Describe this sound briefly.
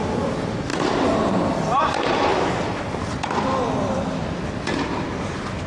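Tennis rally on a grass court.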